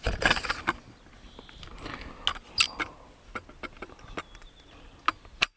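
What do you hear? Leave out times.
Handling noise from a tripod being adjusted.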